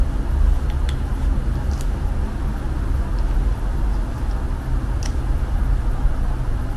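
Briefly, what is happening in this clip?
A steady low rumble, with a few faint clicks and taps from a plastic plunger cookie cutter being pressed into dough and released.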